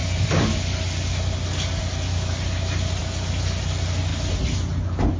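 Kitchen sink tap running while hands are washed under it: a steady rush of water with a faint steady tone, and a short knock about half a second in and another near the end.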